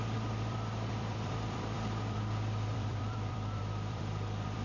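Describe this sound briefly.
Cessna 150's Continental O-200 four-cylinder engine and propeller droning steadily, heard from inside the cockpit.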